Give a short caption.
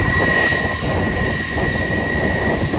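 Jet engines of an Airbus A380 taxiing onto the runway: a steady high whine over a rushing engine noise.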